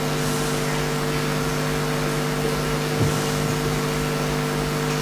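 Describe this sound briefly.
Steady electrical mains hum, a few low tones held evenly.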